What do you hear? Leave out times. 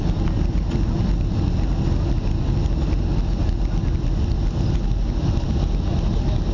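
Steady low rumble of a jet airliner's cabin on approach: engine and airflow noise.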